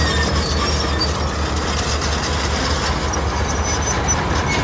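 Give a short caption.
A heavy construction machine's diesel engine running with a steady low drone.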